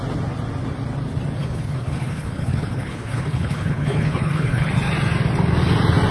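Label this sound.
vehicle engine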